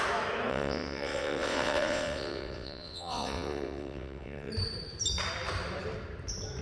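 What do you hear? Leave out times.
A volleyball thudding on a wooden gym floor and players' voices calling out, echoing in a large sports hall.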